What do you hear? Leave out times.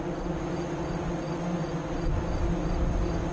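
Honey bees at a hive entrance buzzing: a steady hum of many wings.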